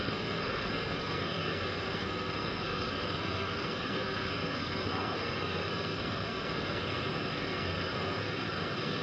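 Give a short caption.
Semi-truck's engine running as the truck creeps slowly along, with highway traffic going by: an even rumble and hiss that never lets up.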